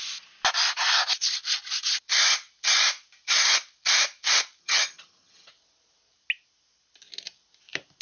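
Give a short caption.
Sandpaper rubbed by hand over a hard plastic handle: a run of quick back-and-forth strokes.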